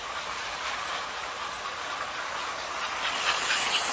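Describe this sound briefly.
American Flyer 343 0-8-0 diecast switcher running laps of an S-gauge track loop, its motor and wheels clattering steadily on the rails.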